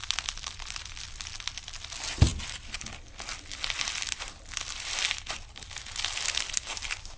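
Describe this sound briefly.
Floam slime, foam beads packed in sticky slime, crunching and crackling as hands knead, stretch and squeeze it, in a dense, continuous stream of fine crackles.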